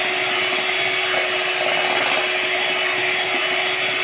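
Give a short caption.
Electric hand mixer running steadily, its beaters whisking a liquid cream mixture in a steel bowl.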